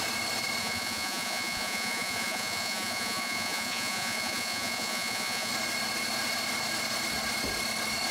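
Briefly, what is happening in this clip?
KitchenAid Professional HD stand mixer running steadily with the pasta press attachment, its auger forcing dough out through the die: an even motor hum with a steady high whine.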